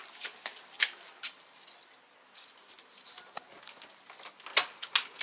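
Footsteps of sandals on a porch floor: a series of irregular sharp taps, the loudest about four and a half seconds in.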